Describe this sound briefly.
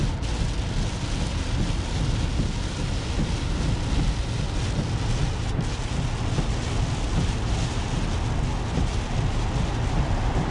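Heavy rain beating on a car's roof and windshield, heard from inside the cabin, over steady tyre and road noise from driving on a wet freeway. The noise is an even, unbroken hiss with a low rumble beneath it.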